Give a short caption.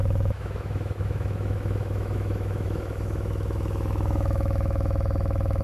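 JBL 1200-watt subwoofer, driven by a class D amplifier, playing a 20 Hz test tone with its cone moving hard.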